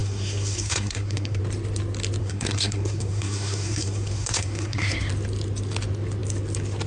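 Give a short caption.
Handling noise on the phone that is recording: fingers tapping and rubbing on it, giving scattered sharp clicks and soft rustles over a steady low hum.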